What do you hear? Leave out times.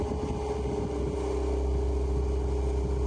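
Compact track loader's engine running steadily with a steady whine over a deep hum, driving its hydraulic auger attachment to bore a post hole.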